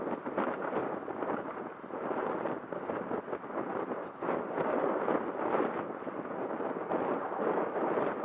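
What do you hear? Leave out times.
Wind buffeting the microphone of a camera riding on a moving bicycle, over a steady rumble of tyres on tarmac, with frequent irregular knocks and rattles from the ride.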